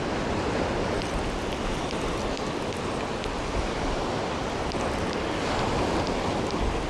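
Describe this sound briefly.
Steady wash of ocean surf on the beach, with a few faint, scattered high ticks over it.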